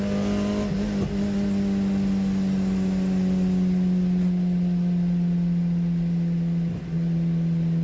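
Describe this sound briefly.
Swapped Toyota 4A-GE 20-valve 'blacktop' inline-four in a 1989 Corolla GTS, heard from inside the cabin as the car is driven hard. The engine note climbs in pitch and drops back about half a dozen times as it revs up and eases off through the bends, over a steady low drone.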